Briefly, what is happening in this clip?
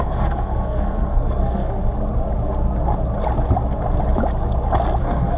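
Water washing and splashing around a camera held at the surface, over a steady low drone.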